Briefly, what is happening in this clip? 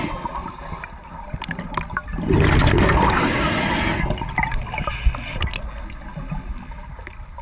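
A diver's breath bubbling through a regulator underwater.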